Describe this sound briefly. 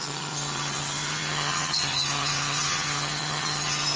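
Petrol brush cutter engine running at high revs, its pitch dipping and rising with each swing as the blade cuts through tall grass and weeds, with hissing bursts where the blade strikes the stems.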